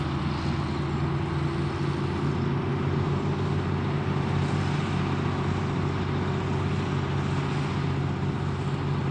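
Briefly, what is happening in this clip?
Caterpillar 637 twin-engine scraper's diesel engines working hard in the cut.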